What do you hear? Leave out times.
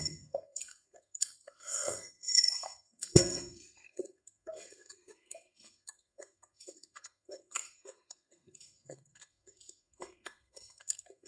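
Close-up chewing and biting of boiled corn on the cob, in irregular bursts with short pauses and a few louder bites.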